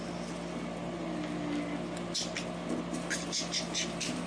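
Fidget spinner being flicked and spun by hand on a wooden surface, with a quick run of about seven sharp clicks starting about halfway through, over a steady low hum.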